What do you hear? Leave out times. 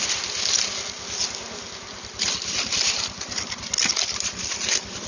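Swarm of honeybees buzzing steadily on an exposed wild comb. Frequent sharp crackles and rustles of dry grass stems are heard over the hum.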